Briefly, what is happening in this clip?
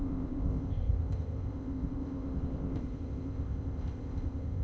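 Volvo B7TL double-decker bus's D7C diesel engine under way, with a hoover-like whine over a steady low rumble.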